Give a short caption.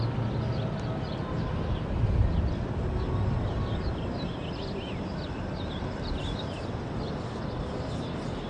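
Outdoor city ambience.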